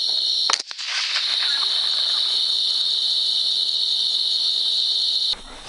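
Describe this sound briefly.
A steady high-pitched chorus of night insects.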